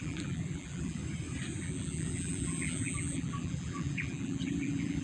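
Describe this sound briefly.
Outdoor insect chorus.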